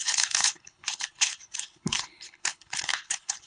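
GAN 356 Air Magnetic 3x3 speedcube turned by hand through a PLL algorithm: quick runs of light plastic clicks and clacks as the magnetic layers turn and settle, with one duller knock about halfway through.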